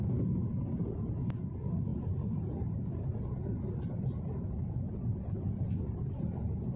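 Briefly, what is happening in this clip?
Jet airliner heard from inside the cabin as it lands.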